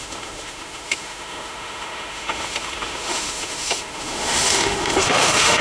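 A sudden loud crash about five seconds in, lasting about half a second, then a second shorter bang: a vehicle collision.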